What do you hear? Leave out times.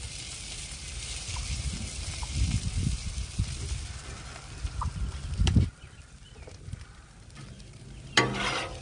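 Butter sizzling on a hot steel flat-top griddle as it is squeezed over French toast roll-ups.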